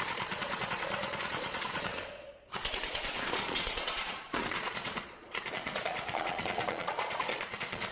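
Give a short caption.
AUG-style gel ball blaster firing on full auto in three long rapid-fire bursts with short pauses between them.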